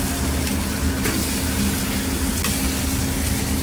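Chicken pieces sizzling on a charcoal grill over hot coals, with a couple of faint sharp clicks, over a steady low hum.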